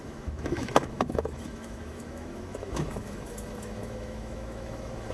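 A Jeep Wrangler Rubicon's engine runs low while crawling over off-road ruts, its note climbing and then holding. A burst of sharp knocks and jangling rattles comes about half a second in, and another knock a couple of seconds later, as the vehicle jolts over the ruts.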